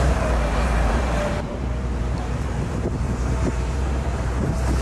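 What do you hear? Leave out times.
Open-top double-decker sightseeing bus driving on the road, heard from the top deck: a steady low engine drone under road and air noise, with a faint whine that slowly rises and falls.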